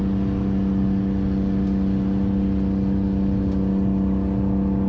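An engine running loudly and steadily at one constant speed.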